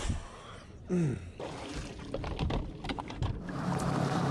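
A sudden thump with a falling tone, another about a second later, and scattered clicks and knocks of handling on the boat; from about three and a half seconds in, the steady low hum of the bass boat's motor running.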